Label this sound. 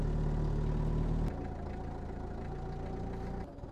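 engine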